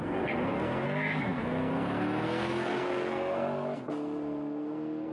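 2017 Camaro SS's 6.2-litre LT1 V8 accelerating hard, its note climbing and dropping at upshifts about a second and a half and three and a half seconds in. It runs through the stock exhaust with the active exhaust valves held open by a pulled fuse.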